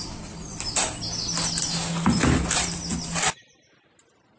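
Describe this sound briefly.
A metal utensil scrapes and knocks against an aluminium pan as mashed potato is stirred, with a sharp knock just before the sound cuts off suddenly. After a short silence, small birds chirp and trill for the rest, over a lower wavering sound.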